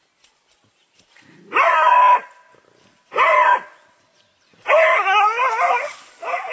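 Dog barking: two short high barks about a second and a half apart, then two longer, wavering howl-like barks.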